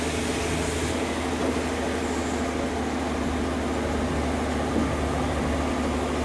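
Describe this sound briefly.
Machinery running steadily with a low engine-like hum.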